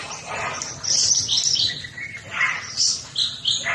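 Short, high-pitched chirping calls, repeated irregularly several times, over a low steady background hum.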